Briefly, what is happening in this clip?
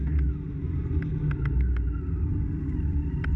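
A vehicle's engine running with heavy wind rumble on the microphone.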